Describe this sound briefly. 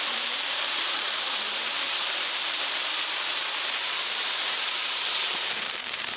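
Conic fountain firework burning with a loud, steady hiss of spraying sparks.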